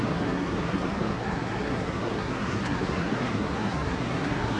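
Steady rushing noise of ocean surf, with wind on the microphone.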